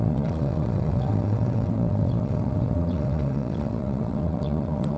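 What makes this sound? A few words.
engine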